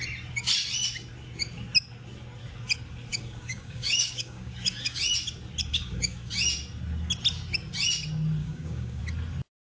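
Baby budgie chick squawking repeatedly while held and having its splayed legs braced, a string of short harsh calls mixed with quick chirps, the loudest about a second in and then every second or so.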